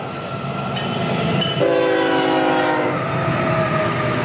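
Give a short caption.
Freight locomotive horn sounding a short blast.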